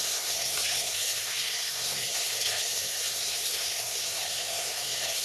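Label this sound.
water tap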